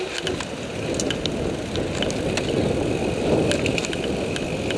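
Mountain bike riding down a dry dirt trail: a rough rumble of tyres over the dirt with scattered sharp clicks and rattles from the bike. The rumble swells toward the middle of the stretch.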